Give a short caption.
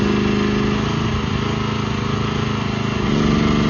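Briggs & Stratton 420cc single-cylinder gas engine of a mini excavator running steadily, its note wavering briefly several times as the boom, arm and bucket are worked.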